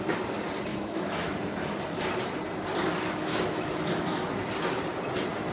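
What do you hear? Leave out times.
A one-hour fire-rated steel roller shutter running down under power, a steady mechanical rolling noise with scattered clacks from the slats.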